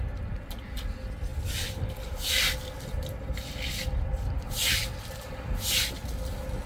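Straw broom swishing over wet concrete in a few irregular strokes as water from a garden hose runs across the floor.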